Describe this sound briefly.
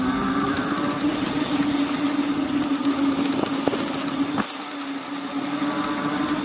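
Rear hub motor of a 2000 W, 52 V e-bike whining at a steady pitch under way, over a rush of tyre and wind noise.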